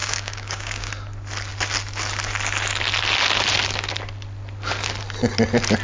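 Plastic packaging and a paper envelope crinkling and rustling as a parcel is opened and its contents unwrapped, loudest in the middle. A short laugh near the end.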